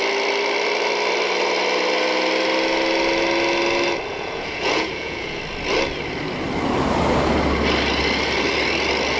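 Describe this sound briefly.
A motor vehicle engine revving up again and again.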